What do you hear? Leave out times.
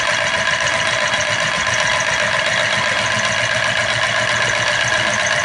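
Homemade steam engine, a syringe piston driving a CD flywheel, running steadily with a fast, even mechanical clatter.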